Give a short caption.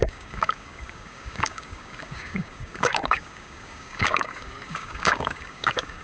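Swimming-pool water heard from underwater, muffled: irregular splashes, gurgles and sloshes from people wading and jogging through the pool.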